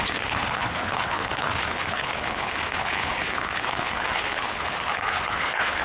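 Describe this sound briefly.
A steady, noisy patter.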